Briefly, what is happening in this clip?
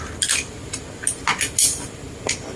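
A sheet of wrapping paper rustling and crinkling in short, irregular bursts as it is handled, pressed flat and glued along a fold with a hot glue gun.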